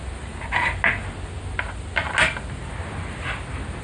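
Wooden shogi pieces clicking as they are set down on a wooden shogi board: a few light clicks, the sharpest about a second in and another near the middle.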